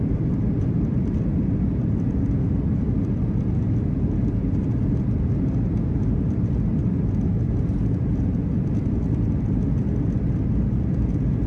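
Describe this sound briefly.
Cabin noise inside a Boeing 737-900 taxiing, heard from a window seat over the wing: the steady low rumble of its CFM56-7B turbofans and the airframe rolling on the ground, with no spool-up or change in pitch.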